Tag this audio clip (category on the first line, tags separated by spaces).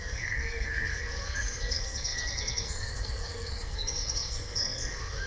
Soundscapes > Nature
field-recording soundscape phenological-recording nature alice-holt-forest meadow natural-soundscape raspberry-pi